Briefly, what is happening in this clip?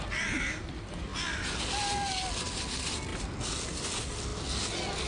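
Street cats meowing: short falling meows.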